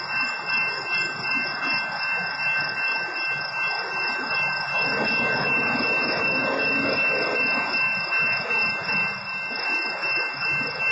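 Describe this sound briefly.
Night insects, likely crickets, trilling steadily in several high tones.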